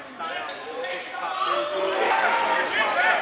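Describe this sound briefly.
Live basketball game sound in a large gym: a basketball bouncing on the hardwood court, with indistinct voices from players and crowd carrying through the hall.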